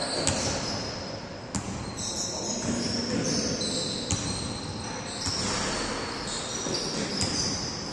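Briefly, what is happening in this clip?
Basketball game on an indoor court: sneakers squeak in short, high chirps again and again, with the odd knock of the ball bouncing, all echoing in a large hall.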